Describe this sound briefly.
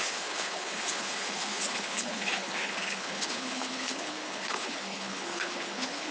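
Sharpie marker drawn across a steel car fender: faint squeaks and scattered short clicks and ticks as the line is marked out in short strokes.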